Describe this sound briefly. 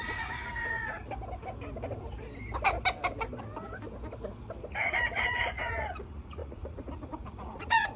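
Gamecock roosters crowing in turn, about eight crows.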